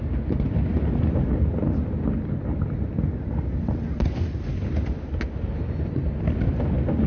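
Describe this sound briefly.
Aerial fireworks shells bursting: a continuous low rumble of booms and their echoes.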